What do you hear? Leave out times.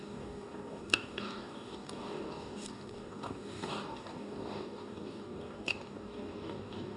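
A person chewing and biting a mouthful of country fried steak and broccoli close to the microphone, with scattered sharp mouth and fork clicks. A steady low hum runs underneath.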